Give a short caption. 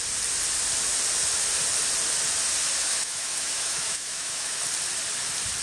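Heavy rain pouring onto lake water in a thunderstorm, a steady hiss.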